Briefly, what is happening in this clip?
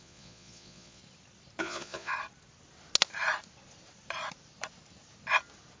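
Utensil scraping and stirring in a frying pan, mixing flour and water into a dough.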